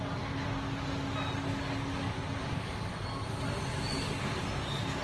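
Sydney electric suburban train running, heard from inside the carriage: a steady rumble of wheels on track with a steady hum that fades about halfway through.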